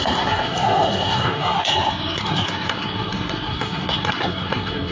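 Steel spoon stirring milk thickened with milk powder in a steel pot, clinking and scraping against the pot's side with irregular knocks.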